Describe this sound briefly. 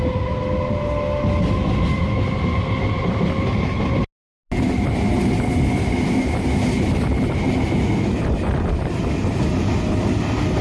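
Suburban electric local train running at speed, heard from inside the carriage at an open window: a loud, steady rumble and clatter of wheels on the rails, with a whine that rises slowly in pitch.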